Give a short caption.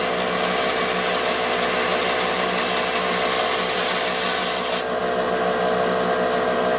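Bandsaw running steadily with a Starrett bimetal variable-pitch blade, cross-cutting small pieces of brass.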